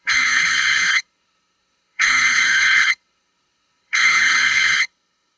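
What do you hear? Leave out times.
Emergency Alert System tornado warning opening.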